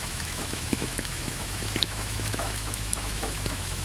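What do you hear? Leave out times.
Steady rainfall, with many separate drops landing close by as sharp little ticks over an even hiss.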